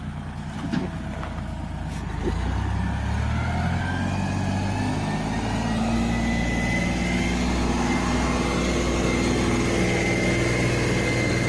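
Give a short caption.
Cat D4 dozer's diesel engine idling steadily, with a scatter of clicks and knocks.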